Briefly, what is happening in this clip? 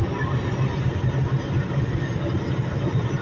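Steady road and engine noise inside the cabin of a Toyota Corolla cruising on a highway: a low, even drone.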